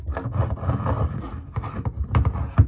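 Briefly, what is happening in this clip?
Hard plastic Mr. Potato Head pieces being handled and pushed into the toy's hollow plastic body: irregular clicks, taps and scrapes of plastic on plastic, with louder snaps now and then.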